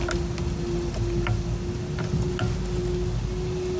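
A few faint, sharp clicks about a second apart as the TRIP button on the Jaguar XF's indicator stalk is pressed repeatedly, over a low steady hum.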